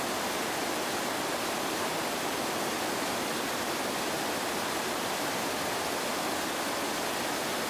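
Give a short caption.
Whitewater rapid rushing loud and steady: a continuous, unchanging roar of churning water.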